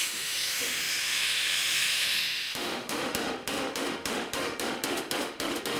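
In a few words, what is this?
hammer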